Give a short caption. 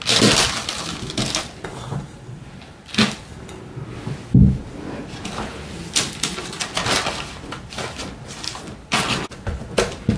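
A metal spoon clinking and scraping in a bowl as sliced fruit is stirred with sugar and starch.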